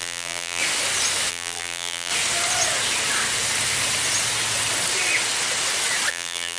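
Steady rush of running water, with short bird chirps and whistles scattered over it.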